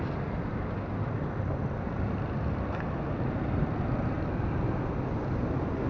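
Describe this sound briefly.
A motorcycle riding through city traffic: its engine runs steadily under constant road noise, with other vehicles passing close by.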